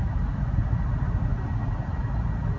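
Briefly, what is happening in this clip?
Distant Falcon 9 rocket's engine noise heard from miles away as a steady low rumble.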